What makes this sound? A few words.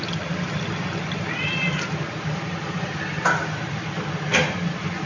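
pouring water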